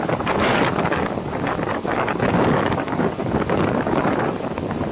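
Gusty wind buffeting the microphone, rising and falling in waves, over the steady running of a 1999 International digger derrick truck working its Altec boom.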